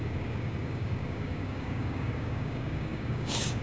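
Wooden spatula stirring and scraping tomato-onion masala in a metal kadai, over a steady low rumble. There is one sharper scrape about three seconds in.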